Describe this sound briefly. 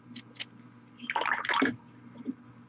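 Small plastic miniature parts handled by hand on a cardboard work surface.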